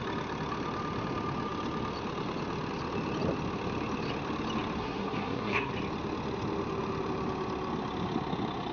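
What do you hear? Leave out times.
BEML D50 crawler bulldozer's diesel engine running steadily as the dozer pushes soil.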